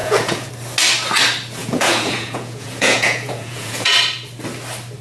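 Hockey stick blade and puck clacking on a concrete floor during stickhandling and shots: sharp knocks about once a second, a few lighter taps between them.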